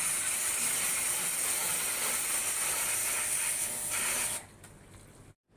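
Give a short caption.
Pressure washer spraying a jet of water onto an air-conditioner condensing unit's coil, a steady loud hiss.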